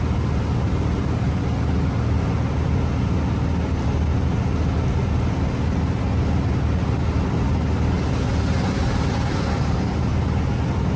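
Truck engine running steadily on the road, a continuous low drone with road noise. A brief hiss rises and fades about eight and a half to ten and a half seconds in.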